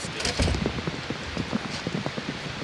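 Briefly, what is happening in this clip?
Rain falling steadily, a constant hiss with many small drop ticks on hard surfaces.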